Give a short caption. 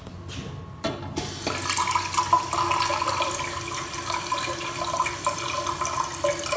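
Single-lever chrome bathroom faucet running a thin stream into a washbasin, splashing on the drain.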